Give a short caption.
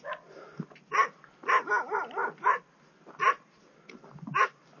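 Dog barking repeatedly: a dozen or so short barks at irregular intervals, some in quick runs.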